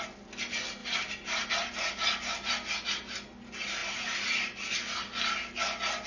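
Coil whisk scraping through a thick flour-and-oil roux against the bottom of a cast-iron skillet, rasping strokes about three a second with a brief pause a little before the middle. The roux is being stirred steadily as it browns toward a dark roux.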